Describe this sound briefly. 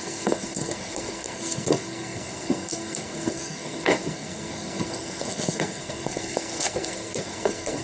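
Kittens playing close by: irregular sharp taps and knocks at uneven intervals, a few of them loud, over a faint steady hum.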